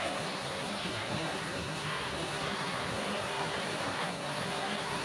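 Steady rushing of flowing stream water, briefly duller near the end.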